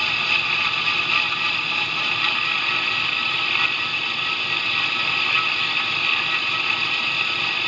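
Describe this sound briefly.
2x72 belt grinder running a Scotch-Brite surface conditioning belt.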